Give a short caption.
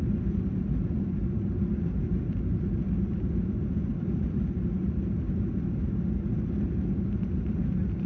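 Steady low rumble inside the cabin of a Boeing 737-800 taxiing, its CFM56 engines at low power.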